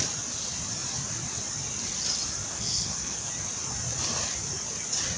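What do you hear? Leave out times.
Steady high-pitched buzzing of an insect chorus, faint, with a few soft knocks and scrapes of a hoe working soil.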